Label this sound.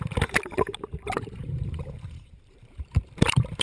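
water splashing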